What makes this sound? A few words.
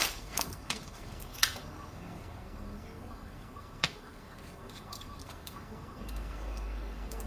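screwdrivers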